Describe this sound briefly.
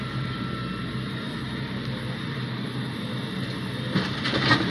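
Railroad work-train machinery unloading used ties: an engine running steadily.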